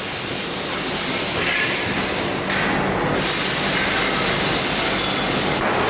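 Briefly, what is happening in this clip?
Wheel rim plant machinery running, including a roll forming machine: a steady mechanical racket with hiss and a low hum.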